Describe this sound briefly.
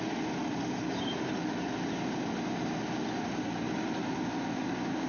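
JCB 3DX backhoe loader's diesel engine running steadily while the backhoe arm digs and swings, with a few light knocks.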